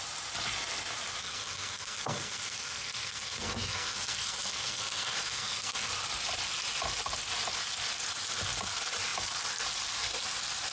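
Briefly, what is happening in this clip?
Chicken mince and sliced onions frying in a non-stick pan: a steady high sizzle.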